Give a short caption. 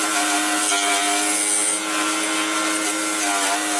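Pegas 21-inch precision scroll saw running and cutting through wood, a steady buzzing with a pitched hum.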